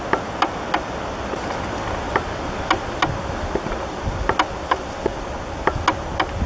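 New Zealand fantail (pīwakawaka) giving short, sharp chip calls: about a dozen, irregularly spaced, some in quick pairs.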